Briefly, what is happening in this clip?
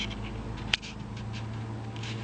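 Steady low electrical-sounding hum with a few soft clicks and rustles of handling.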